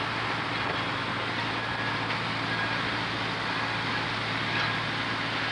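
Passenger coaches of a train rolling steadily past: a continuous rumble of wheels on rail, with a couple of faint clicks.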